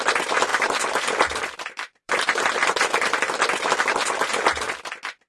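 Applause, many hands clapping, in two stretches with a short break just after one and a half seconds in, cutting off suddenly about five seconds in.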